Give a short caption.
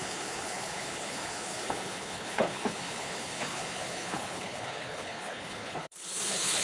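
Steam locomotive letting off steam.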